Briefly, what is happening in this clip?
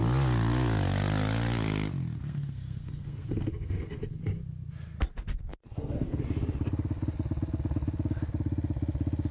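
Kawasaki KLX 140L dirt bike's single-cylinder four-stroke engine, fitted with a new exhaust pipe, revving up and down as it is ridden.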